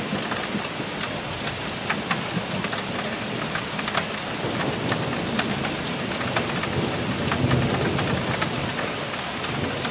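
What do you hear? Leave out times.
Thunderstorm: rain falling steadily with close drops ticking.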